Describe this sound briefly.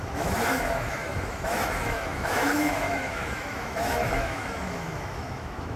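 BMW F10 535i's turbocharged N55 inline-six revved up and down several times through its valved exhaust with the valves open, with sharp pops and crackles between revs from a stage 2 tune with soft pops.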